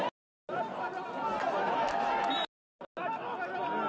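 Overlapping voices chattering in a football stadium. The sound cuts out to dead silence twice, briefly, once just after the start and once about two-thirds of the way through.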